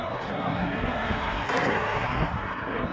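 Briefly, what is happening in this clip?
Traffic passing on the road across the bridge.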